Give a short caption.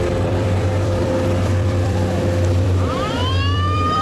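Customs patrol boat running at high speed with a steady engine drone and the rush of its hull and wake.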